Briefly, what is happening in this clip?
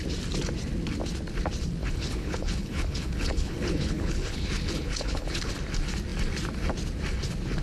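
Footsteps walking along a dirt path scattered with dry leaves.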